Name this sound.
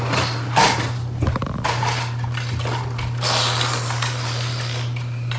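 handling noise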